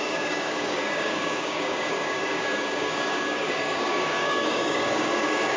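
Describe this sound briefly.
Miele Scout RX3 robot vacuum cleaner running as it cleans a carpet.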